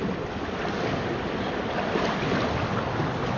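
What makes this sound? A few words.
water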